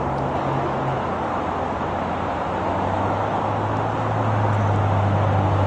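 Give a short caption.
Steady roar of freeway traffic, a dense continuous wash of tyre and engine noise.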